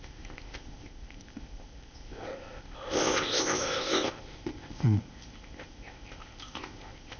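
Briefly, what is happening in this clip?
A person eating noodles in broth with chopsticks: quiet chewing.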